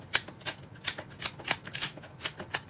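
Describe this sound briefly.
A small blade scraping and picking at the edge of a sheet of sandpaper in many short, irregular scratchy strokes.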